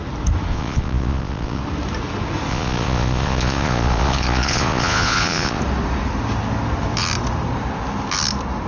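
Hand tools working on a spark plug: a spark plug socket and extension turned by hand, then a ratchet wrench fitted onto the extension and clicking as it turns the plug in. Several separate sharp metal clicks come in the second half.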